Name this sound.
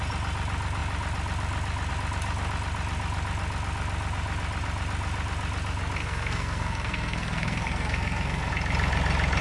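tractor engine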